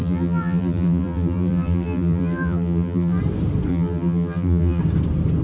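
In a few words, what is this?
airliner cabin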